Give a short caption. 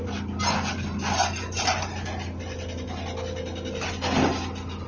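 A scrap-yard grapple machine's engine running steadily while the grapple lifts an old truck off a loaded trailer, with a few sharp metal clanks and scrapes.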